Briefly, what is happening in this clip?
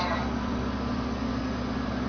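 Dremel rotary tool running steadily, its small grinding-stone bit grinding a groove into a block of birch in several short passes, the grinding noise rising and falling as the stone meets and leaves the wood.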